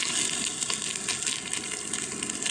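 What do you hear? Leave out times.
Meat sizzling on the grate of a small charcoal shichirin grill, with fat crackling and sharp pops here and there as it drips onto the coals.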